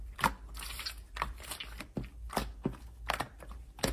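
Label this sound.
slime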